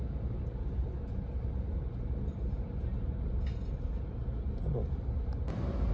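Steady low rumble of a car driving, with road noise.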